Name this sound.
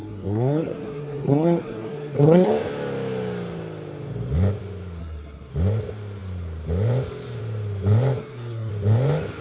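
car exhaust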